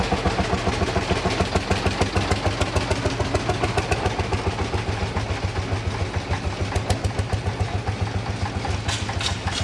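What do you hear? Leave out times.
Old tractor engines running as tractors drive slowly past.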